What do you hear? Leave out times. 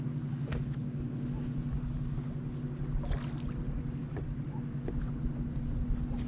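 Boat motor humming steadily at one low pitch, with wind rumbling on the microphone. A few short hissing rushes of noise rise over it.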